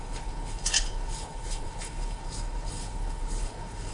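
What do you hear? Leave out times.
Hard pieces of dried turmeric dropping into a stainless-steel mixer-grinder jar, a few scattered clicks and clinks.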